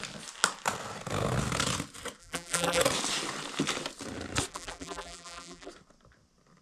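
Crinkling plastic packaging being torn open and handled, mixed with scattered sharp clicks and knocks. The rustling stops about five and a half seconds in.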